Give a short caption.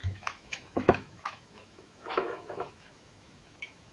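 Hands handling a glitter-foam-covered cardboard tissue box on a wooden table: scattered light taps and brief rustles.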